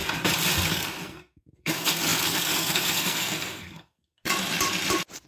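Electric mixer grinder running in three short bursts with brief pauses between them, coarsely grinding whole dry-roasted spices (cumin, ajwain, coriander seed, black pepper, fennel, cardamom) into pickle masala.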